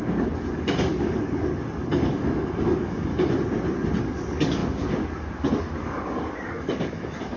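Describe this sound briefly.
Hankyu Kobe Line commuter train running, heard from inside the carriage: a steady low rumble of wheels on rail with irregular clacks over the rail joints.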